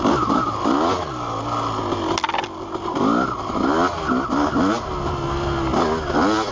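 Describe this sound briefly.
Honda CR250R single-cylinder two-stroke dirt bike engine being ridden hard, revving up and falling back over and over as the throttle is worked.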